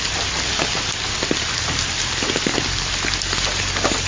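Steady rain recording: an even hiss with scattered single drops clicking, over a low steady rumble.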